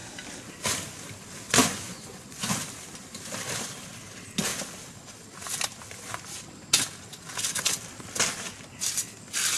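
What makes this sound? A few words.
vegetation rustling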